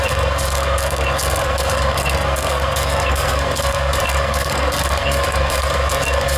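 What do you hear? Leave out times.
Film projector running: a steady whirr with rapid mechanical clicking of the film advance and a low pulsing rhythm.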